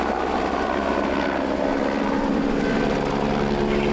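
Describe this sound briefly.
Rally cars flat out on gravel, one after another: turbocharged engines revving high, dropping and climbing again through gear changes, with loose gravel spraying from the tyres.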